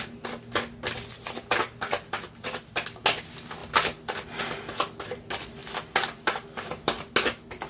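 Tarot cards being shuffled by hand: a continuous run of light, irregular card clicks and slaps, a few each second.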